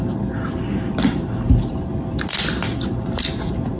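Glossy 2006-07 Upper Deck hockey cards being slid off a stack one at a time. The cards stick together and peel apart with a handful of short, crisp clicks and snaps, the loudest about two and a half seconds in.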